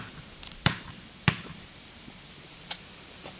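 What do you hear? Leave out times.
A basketball bouncing on a concrete court as it is dribbled.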